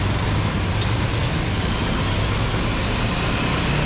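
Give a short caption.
Steady engine and road noise of a motor scooter riding slowly through city traffic, with other vehicles' engines around it.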